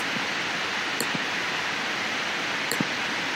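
A few sharp single computer mouse-button clicks, spaced a second or more apart, over near-silent room tone: the Zoom In button being clicked repeatedly.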